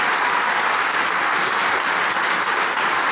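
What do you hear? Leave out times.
Concert audience applauding steadily, a dense wash of many hands clapping.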